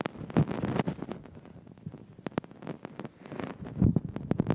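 Handling noise from an iPad being moved about: irregular sharp clicks, knocks and rubbing, with the crackle of its microphone.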